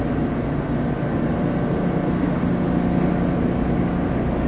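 A New York City subway train standing at the platform with its doors closed, giving off a steady drone with a low electrical hum.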